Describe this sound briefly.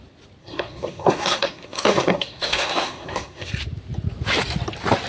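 Hand tools (pliers and a metal rod) clicking and scraping against pistons and connecting rods from a stripped engine.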